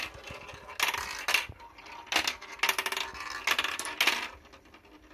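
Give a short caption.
Balls rolling and clattering down a plastic marble run toy: rattling runs through the tubes, trays and tracks with many sharp clicks, coming in stretches with short pauses between.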